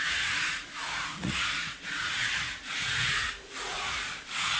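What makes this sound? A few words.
rubbing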